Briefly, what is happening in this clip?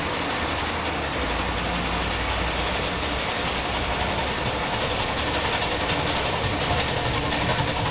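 Southern Railway Lord Nelson class four-cylinder 4-6-0 steam locomotive No. 850 approaching under steam with a train.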